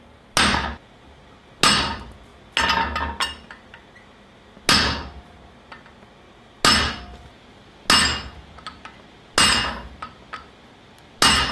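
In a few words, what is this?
hammer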